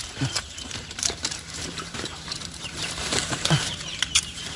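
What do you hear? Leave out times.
Star apple tree leaves and twigs rustling and snapping as they are pushed through and handled.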